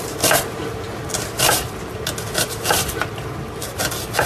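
Chef's knife slicing an onion on a wooden cutting board. The blade knocks on the board in separate, uneven strokes, roughly one a second.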